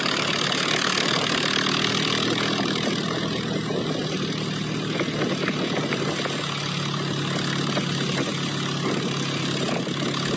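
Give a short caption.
Engine of the vehicle towing a ski-mounted armchair over snow, running steadily at low speed under a constant hiss.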